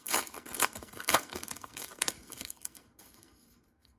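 The plastic wrapper of a 2020 Topps Heritage Minor League baseball card pack being torn open and crinkled by hand: a quick run of crackly rips and crinkles that stops about three seconds in.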